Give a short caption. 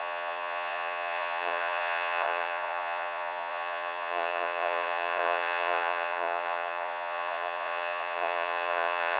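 DCC sound system of an HO-scale Broadway Limited Santa Fe 4-6-4 steam locomotive model, playing a steady steam hiss through its onboard speakers.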